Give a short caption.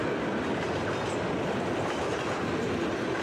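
Freight train of covered hopper cars rolling past close by: steel wheels running over the rails with a steady, loud rumble and rattle that does not let up.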